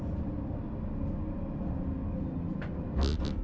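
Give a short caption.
Siemens Combino tram running along its rails.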